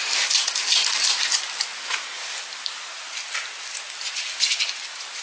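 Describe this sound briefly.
Gloved hand kneading and squeezing a damp soil-and-sand mix in a plastic tub.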